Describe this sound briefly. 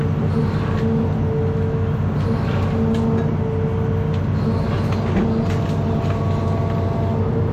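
Hitachi ZX210 amphibious excavator's diesel engine running steadily, with a steady whine over it and several sharp cracks or knocks scattered through.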